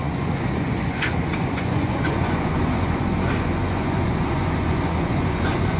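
Mobile crane's engine running steadily while the crane holds a suspended bundle of steel reinforcing bars. A sharp knock comes about a second in, followed by a few lighter ticks.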